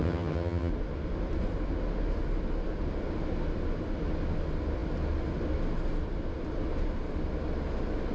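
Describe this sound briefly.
A London double-decker bus running, heard from inside on the upper deck: a steady low engine drone with road and body rumble.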